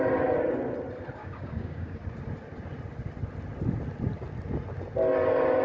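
Approaching diesel locomotive's multi-note air horn: one blast of about a second and a half, then a longer blast starting about two-thirds of the way in, over the low rumble of the train.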